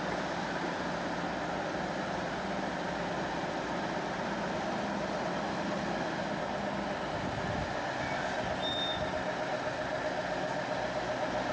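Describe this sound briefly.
Heavy tractor unit's diesel engine running at low speed.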